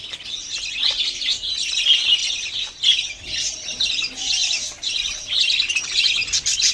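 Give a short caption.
A flock of caged budgerigars chattering and warbling continuously: many overlapping fast chirps and twitters with no break.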